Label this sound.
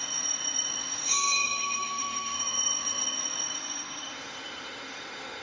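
altar bell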